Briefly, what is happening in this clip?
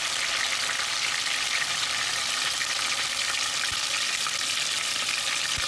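Hot oil in a cooking pot sizzling and crackling as butter and bay leaves fry in it. After two small knocks.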